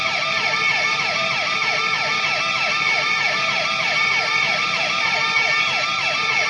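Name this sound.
siren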